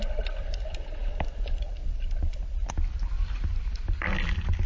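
Water heard from below the surface while swimming: a low, steady rumble of moving water with scattered clicks. About four seconds in comes a splash and slosh as the surface is broken at the waterline.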